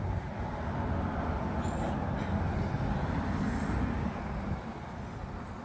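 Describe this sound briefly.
Strong wind buffeting the microphone: a heavy, gusting low rumble with no let-up.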